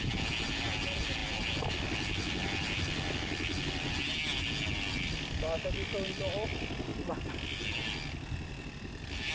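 Wind and road rumble from a bicycle rolling slowly while coasting, with a steady high-pitched band of ticking or hiss throughout. Brief voices come in about five and a half seconds in.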